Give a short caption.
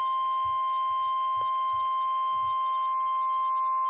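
NOAA Weather Radio 1050 Hz warning alarm tone, one steady high beep held unbroken, sent for a required weekly test of the weather alert receivers.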